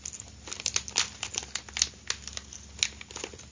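Clear plastic parts bags crinkling as they are handled, in faint, short, irregular crackles.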